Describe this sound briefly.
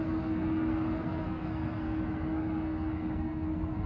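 A steady mechanical hum holding one constant pitch over a background hiss.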